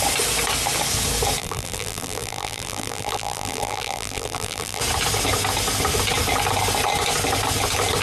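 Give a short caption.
Märklin 16051 live-steam model engine, a twin-cylinder engine with two flywheels, running steadily after being turned down to a slower speed: a continuous rattle of its moving parts mixed with the hiss of steam.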